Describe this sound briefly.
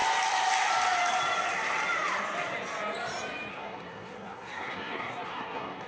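A basketball bouncing on a hardwood gym floor during play, with scattered knocks over the voices and calls of players and spectators in a large gymnasium.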